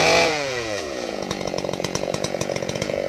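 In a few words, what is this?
chainsaw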